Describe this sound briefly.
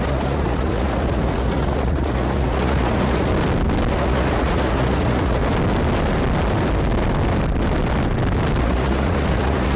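Loud, steady rush of wind and road noise from a car driving at speed, with wind buffeting the microphone.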